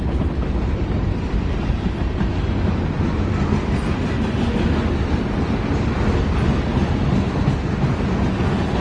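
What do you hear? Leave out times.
Freight train of tank cars and covered hopper cars rolling past: a steady rumble and clatter of steel wheels on the rails.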